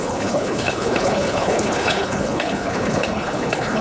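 Knife and fork cutting a pork steak on a plate, with scattered light clicks of metal on the plate, over a steady rushing background noise.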